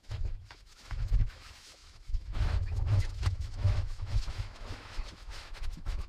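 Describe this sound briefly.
Knocks, scrapes and heavy thumps as a cardboard-wrapped tabletop is handled and slid into a pickup truck's bed.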